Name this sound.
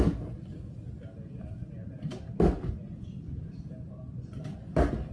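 water bottle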